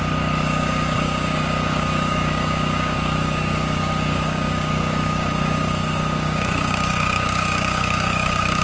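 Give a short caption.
Cummins Onan QG 2500 LP RV generator being started.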